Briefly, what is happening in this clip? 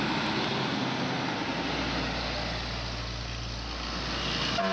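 A fire truck's engine rumbles as it drives past.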